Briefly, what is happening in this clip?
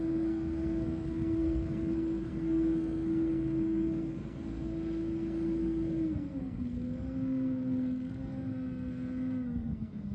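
Billy Goat P2000 stand-on leaf blower running hard, a steady whine over a broad rush of engine and air.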